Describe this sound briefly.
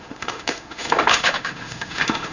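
Paper banknotes rustling and flicking as a stack of bills is handled, with crinkles from clear plastic binder envelopes.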